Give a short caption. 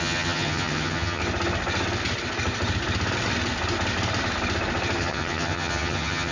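Yamaha Majesty 250 scooter's single-cylinder four-stroke engine running steadily with its bodywork off.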